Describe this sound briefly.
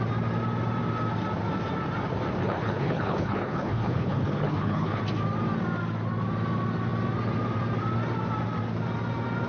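Tracked armoured mortar carrier (VCTM) driving, ridden on top: a steady, loud engine drone with the rumble of the running gear and a wavering high whine above it.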